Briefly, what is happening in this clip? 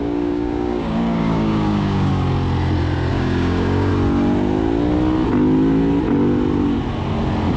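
Ducati Hypermotard 950 SP's 937 cc L-twin, remapped and breathing through a decat pipe, pulling hard through the gears: the pitch climbs and drops back again and again with each shift.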